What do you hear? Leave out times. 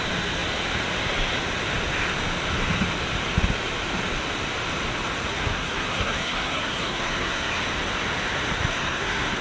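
Steady rushing of the North Fork Skokomish River's white-water rapids.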